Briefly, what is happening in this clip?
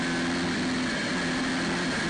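Saloon stock car's engine running at race pace, heard from inside the cockpit. Its note rises and falls over a steady rush of noise.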